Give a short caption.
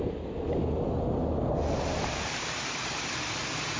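Waterfall water pouring directly over the camera, heard as a loud, muffled low rumble.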